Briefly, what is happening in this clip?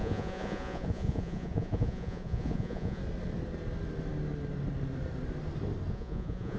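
Lancia Delta Integrale 16v's tuned turbocharged four-cylinder engine pulling hard on track, its revs rising and falling. It is heard first from trackside.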